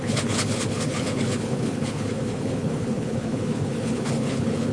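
Large round watercolor brush stroking paint across textured watercolor paper: soft, repeated brushing scrapes, thickest in the first second and a half and again near the end, over a steady low hum.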